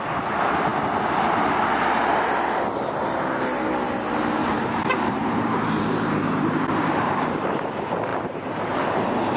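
Road traffic going by close at hand: a steady rush of car and truck engines and tyre noise, with one vehicle's engine hum standing out in the middle.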